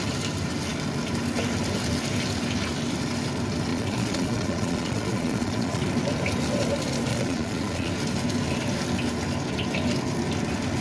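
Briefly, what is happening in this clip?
Fish paste deep-frying in hot oil in a wok, a steady sizzle and crackle as it cooks until dry.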